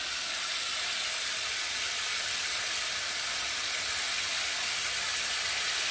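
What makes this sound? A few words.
water faucet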